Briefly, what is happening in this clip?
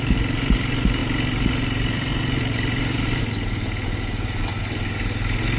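Quad (ATV) engine idling.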